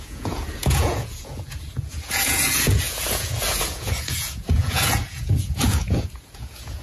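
A pine skirting board being handled and fitted against a cabinet plinth: a sharp knock about half a second in, then rubbing and scraping with a few lighter knocks as the board is pressed into place.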